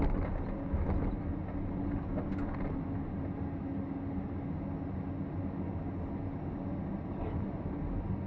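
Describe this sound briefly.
Caterpillar 349 excavator's diesel engine and hydraulics running steadily under working load, heard from inside the cab.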